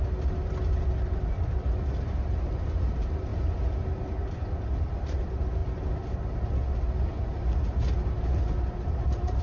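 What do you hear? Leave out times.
Mitsubishi Fuso Aero Ace bus on the move, heard from inside the cabin near the front: steady engine and road rumble.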